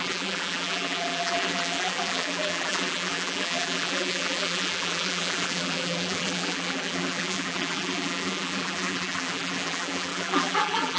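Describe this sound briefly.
Heavy rain falling steadily, a constant hiss of drops on the surfaces around.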